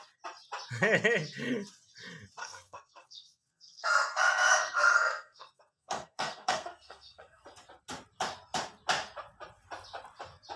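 A rooster crows once, about three and a half seconds in, after a brief call near the start. Then puppies lick and smack at an ice-cream bar, a quick irregular run of wet clicks.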